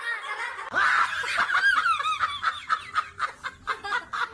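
Loud laughter: a high burst about a second in, breaking into quick repeated laughs.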